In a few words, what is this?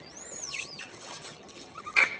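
langur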